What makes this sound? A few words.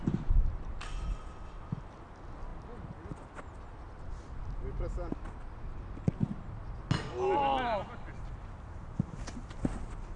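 football kick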